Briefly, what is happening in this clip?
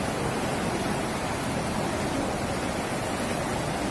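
Floodwater surging down a street in a steady, unbroken rush.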